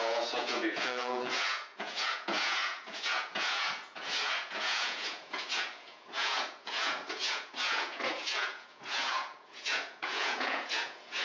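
A hand applicator rubbing and scraping liquid waterproofing membrane (Laticrete Hydro Barrier) onto cement-board shower walls, in rhythmic strokes about two a second.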